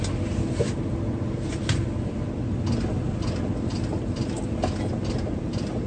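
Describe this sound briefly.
A faint thin trickle of water from a kitchen faucet, used for rinsing hands and a knife, over a steady low hum.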